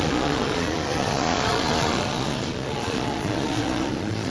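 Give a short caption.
Dirt-track race car engines running laps on a clay oval, the pitch rising and falling again and again as the cars get on and off the throttle through the turns.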